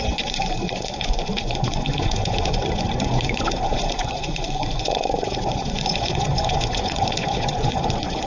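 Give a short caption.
Muffled underwater sound through a camera housing.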